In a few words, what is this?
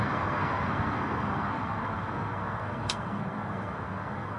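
ambient noise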